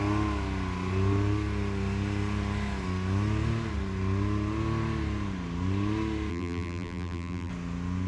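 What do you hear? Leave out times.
Side-by-side UTV engine working up a climb, its pitch rising and falling again and again as the throttle is fed in and eased off.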